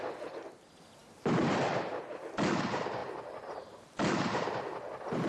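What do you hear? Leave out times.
Gunfire in a shootout.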